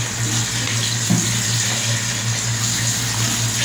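Wooden spoon stirring beef trotters in a large pot of watery spiced broth, the liquid sloshing, over a steady hiss and low hum.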